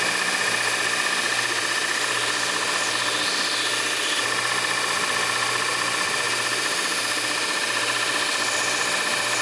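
Bench belt sander running steadily with a high whine, while a metal spoon is held against the moving belt and ground.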